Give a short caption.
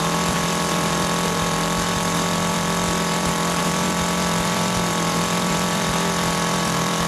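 Moki 2.10 two-stroke glow model-aircraft engine running on a test bench during its break-in, a steady high buzz.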